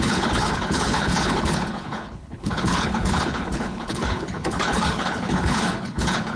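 An engine running steadily, with irregular knocks and rattles over it.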